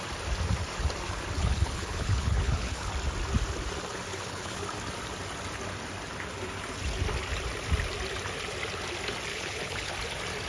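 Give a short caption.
Water trickling and running steadily in a small rock-lined stream, with a few low bumps on the microphone.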